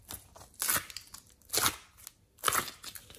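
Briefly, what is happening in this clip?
Glossy slime mixed with clay being squeezed, folded and stretched by hand, giving sticky crackles and pops.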